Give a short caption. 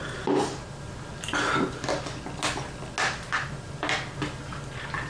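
Drinking water from a plastic squeeze sports bottle: irregular sucking, slurping and gulping at the spout, with swallows and breaths between.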